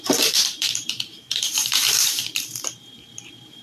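Handling noise of ingredients being picked up from the table: a quick run of clicks and rustles that dies away about three seconds in.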